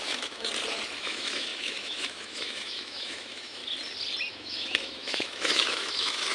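Strawberry plant leaves rustling as a hand reaches through the plants, an uneven crackle with a few small clicks.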